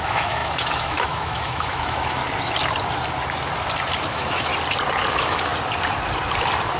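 Hands sloshing and splashing in shallow muddy water while groping for fish, over a steady low rumble, with one sharp click about a second in.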